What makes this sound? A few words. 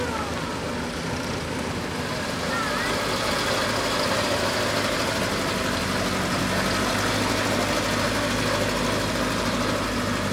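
vehicle engine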